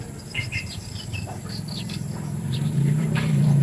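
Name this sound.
rumble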